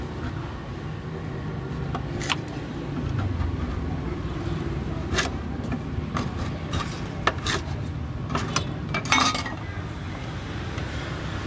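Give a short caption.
Metal spatulas tapping and scraping on a stainless-steel cold plate as rolled ice cream is spread, chopped and scraped up into rolls.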